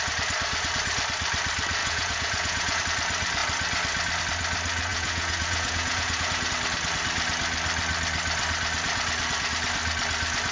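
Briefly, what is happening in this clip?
Small portable generator engine running on HHO (hydrogen-oxygen gas from an electrolyzer), steady but not running well: it is in a very lean condition.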